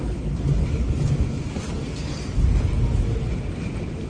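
Low, steady rumble of subway station ambience, swelling briefly a little after halfway, with people's footsteps along the passage.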